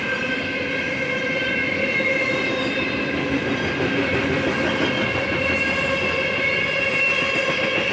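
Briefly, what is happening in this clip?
Double-stack intermodal well cars rolling steadily past, a continuous rumble of wheels on rail with a steady, ringing whine from the wheels and rails over it.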